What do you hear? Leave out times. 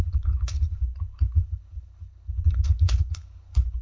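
Typing on a laptop keyboard: irregular key clicks and taps with dull low thuds under them.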